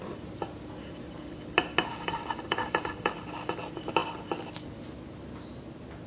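A quick run of small metallic clicks and scrapes as a metal offset spatula spreading whipped cream knocks against a marble cake stand, with a short ring after the sharper clicks.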